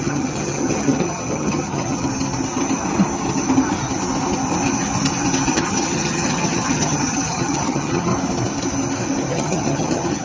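PTFE film and nonwoven fabric laminating machine running steadily: a dense mechanical hum with a thin high tone over it and a few light clicks.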